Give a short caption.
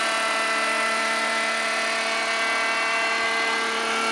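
Petrol-engined Vario radio-controlled model of a Robinson R22 helicopter hovering and flying low, its engine and rotors running with a steady note that wavers slightly in pitch.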